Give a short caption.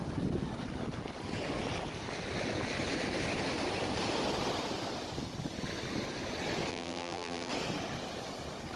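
Sea waves breaking on a beach.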